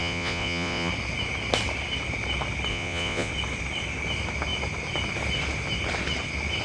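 Steady insect chorus: an unbroken high trill with a pulsing chirp above it repeating a few times a second. A few sharp clicks sound over it, the loudest about one and a half seconds in and near the end.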